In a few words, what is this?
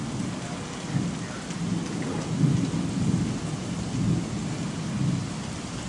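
thunder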